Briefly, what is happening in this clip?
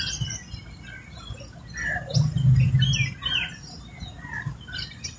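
Small birds chirping and tweeting, many short overlapping calls with no steady pattern. A few low muffled bumps come through.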